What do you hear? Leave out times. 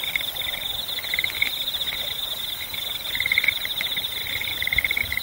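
Insects trilling: a steady, high, rapidly pulsing trill.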